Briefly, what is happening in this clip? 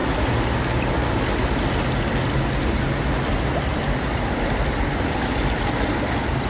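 Steady low rushing rumble of the high, fast-flowing Mosel floodwater.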